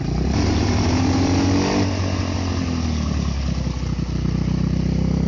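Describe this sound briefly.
Engine of a homemade two-wheel-drive motorcycle revving hard under load as it is worked through deep mud and water.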